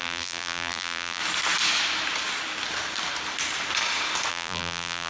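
Ice hockey in play: skate blades scraping the ice and hockey sticks clicking against the puck and each other, with a heavy thud near the end.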